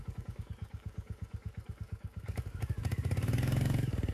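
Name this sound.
motorcycle engine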